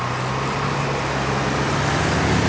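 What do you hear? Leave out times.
Street traffic noise.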